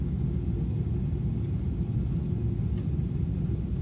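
Steady low rumble inside an airliner cabin during the descent to land: jet engines and airflow over the fuselage, with a faint steady hum above it.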